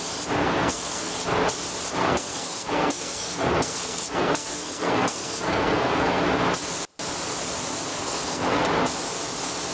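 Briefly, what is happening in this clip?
SATA compressed-air paint spray gun hissing as it sprays paint.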